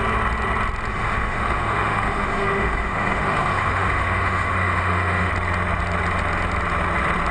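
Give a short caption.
A 250 cc twin-cylinder sport motorcycle's engine running under way.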